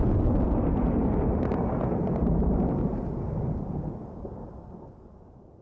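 Deep cinematic boom under a title card: the long rumbling tail of a heavy impact hit, loud at first and fading steadily away over several seconds until it dies out near the end.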